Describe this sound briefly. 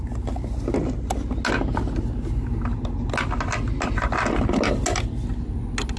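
Scattered metal clinks and knocks from nuts, washers and bolts being handled while mounting a sign bracket.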